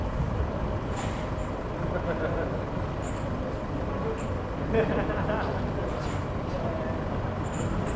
Berlin: Vermessungspunkt Friedelstraße / Maybachufer - Klangvermessung Kreuzkölln ::: 29.05.2011 ::: 00:03
29 May 2011, ~00:00